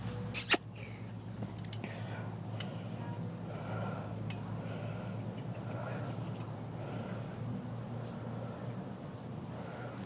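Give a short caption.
Steady high-pitched chirring of insects in the grass, with a few sharp clicks.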